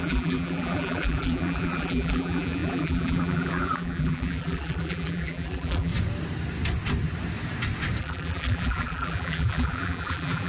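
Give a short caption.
Riding in the open carriage of a small tourist train: a steady low rumble of the moving train with frequent rattling clicks from the carriage.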